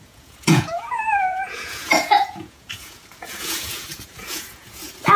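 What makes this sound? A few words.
cough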